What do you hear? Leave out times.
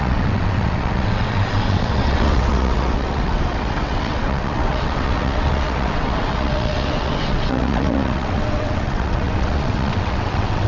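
Heavy diesel engines running.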